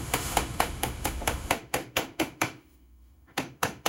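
Light, rapid hammer taps on a metal punch, about four a second, then a short pause and a few more taps near the end. The taps bend the radiator header's locking teeth back over the plastic upper tank to clamp it in place.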